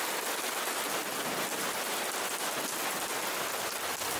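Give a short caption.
Gentle rain falling steadily: an even hiss of rain on a surface, with a few louder single drop ticks here and there.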